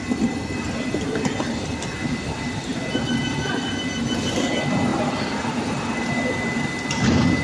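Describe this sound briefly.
London Underground train pulling out of the platform.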